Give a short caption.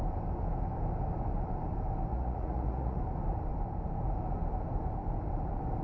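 Steady in-cabin noise of an Opel Insignia Country Tourer, with its 2.0-litre four-cylinder biturbo diesel, cruising at motorway speed of around 130 to 165 km/h: an even rumble of tyres, wind and engine.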